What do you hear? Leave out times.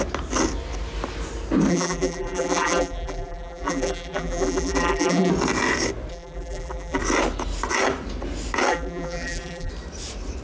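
Uni-ball fine-tip pen scratching across textured sketch paper in quick, irregular strokes of handwriting.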